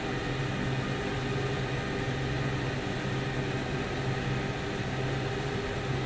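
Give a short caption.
A cotton picker running steadily while harvesting, a continuous engine and machinery drone with a low pulsing hum.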